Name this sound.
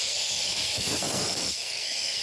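steam locomotive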